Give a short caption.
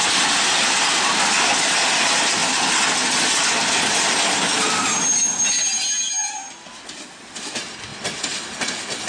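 A freight train of covered hopper wagons rolls past with a steady rumble.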